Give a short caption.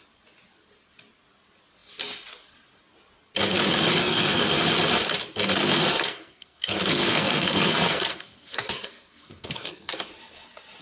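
Domestic electric sewing machine stitching through felt in three short runs, starting and stopping.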